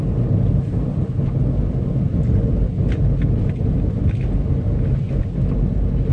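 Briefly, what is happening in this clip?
Steady low rumble of a car driving on a wet road, heard inside the cabin: tyre and engine noise, with a few faint ticks.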